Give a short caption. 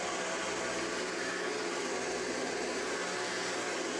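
Vintage Hoover upright vacuum cleaner running steadily as it is pushed over carpet, its motor and fan giving a constant whirring drone.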